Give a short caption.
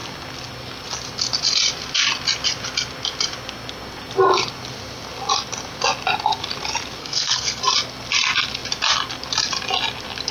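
Doubled-over aluminium foil crinkling in short, irregular crackles as gloved hands fold its sides up tight around a printed circuit board.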